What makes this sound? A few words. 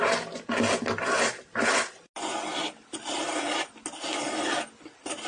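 kinetic sand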